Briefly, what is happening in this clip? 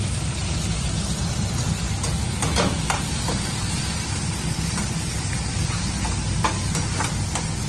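Chopped tomatoes, onions, garlic and dry chillies sizzling in hot oil in a kadai while being stirred. A metal spatula scrapes and taps against the pan a few times, over a steady low hum.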